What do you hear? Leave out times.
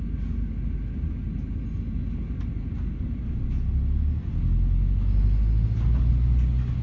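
Volvo B5LH hybrid double-decker bus heard from inside on the upper deck while under way.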